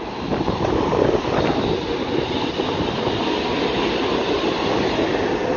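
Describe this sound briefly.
Low-floor electric tram rolling along street track, approaching, passing close by and pulling away.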